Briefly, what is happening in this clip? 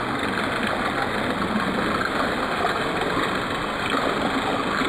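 Thin fountain jets of water falling and splashing steadily into a stone basin pool, a continuous even splashing.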